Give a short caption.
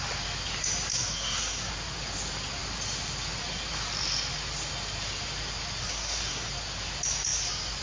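Outdoor forest ambience.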